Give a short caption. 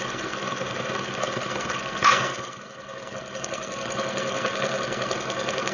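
Siruba T828-45-064M twin-needle industrial lockstitch sewing machine running steadily as it stitches fabric.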